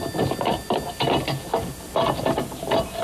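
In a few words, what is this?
telephone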